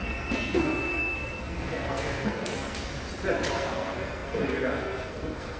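Indistinct voices of people talking in a large hall, with several sharp knocks from grappling on floor mats. A steady high tone sounds for over a second near the start.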